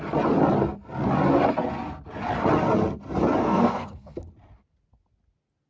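A small hand scraper dragged hard over an old builder's timber plank, scraping the dirty top surface off in long strokes of about a second each, about five in a row. The strokes stop about four and a half seconds in.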